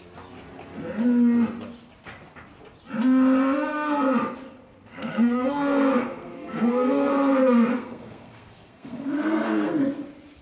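Cow mooing five times in a row, each call about a second long, rising and then falling in pitch.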